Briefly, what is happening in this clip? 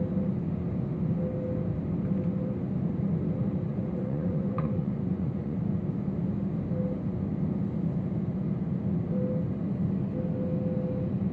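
Steady cabin noise of a Citilink airliner taxiing before take-off, heard inside the cabin: a constant low engine hum with a steady tone above it.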